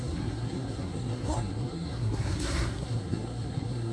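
Bee suit being handled and zipped: mesh fabric rustling and a plastic zipper being drawn around the veil, over a steady low rumble of handling noise, with a brief rasp about two and a half seconds in.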